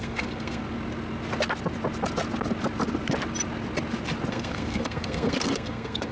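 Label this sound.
spray paint can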